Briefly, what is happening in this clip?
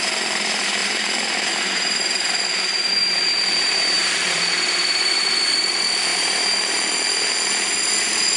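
Kasama Srimok 90 electric RC helicopter's brushless motor and rotors spooling up on the ground.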